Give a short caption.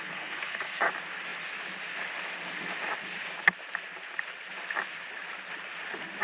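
Windsurf board sailing over choppy water.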